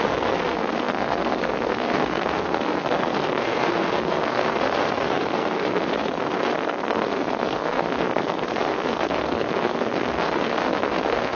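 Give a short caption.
Free-fall wind rushing over the camera flyer's microphone during a tandem skydive, a steady dense rush.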